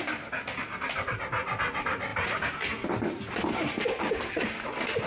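A large dog panting while nosing and mouthing a small paper piñata, with the crinkle and scratch of the paper and quick clicks and knocks against the wooden floor.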